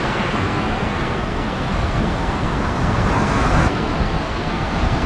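Wind buffeting the microphone over the steady wash of surf on a rocky shore. A louder rush builds about three seconds in and stops abruptly just before four.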